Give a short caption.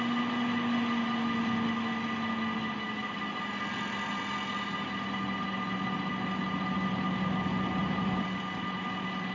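Dutch level-crossing warning bells ringing steadily, signalling that a train is due.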